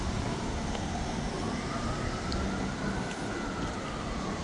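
Emergency-vehicle siren wailing in one slow rise and fall of pitch, over a steady rumble of city street traffic.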